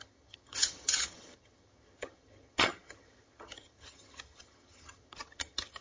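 Duct tape being pulled and torn off the roll, a short ripping noise about a second in, followed by a sharp click and then light crinkling and ticking as the stiff plastic milk-jug squares and the tape strip are handled.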